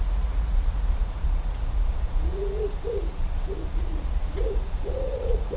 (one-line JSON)
{"title": "Dorridge, West Midlands, UK - Garden 11", "date": "2013-08-13 13:00:00", "description": "3 minute recording of my back garden recorded on a Yamaha Pocketrak", "latitude": "52.38", "longitude": "-1.76", "altitude": "129", "timezone": "Europe/London"}